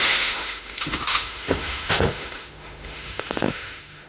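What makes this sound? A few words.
plastic bag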